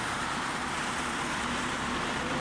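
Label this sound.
police siren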